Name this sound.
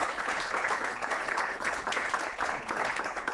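applause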